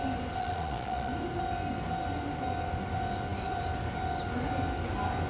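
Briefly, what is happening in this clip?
Kobe Electric Railway electric train running.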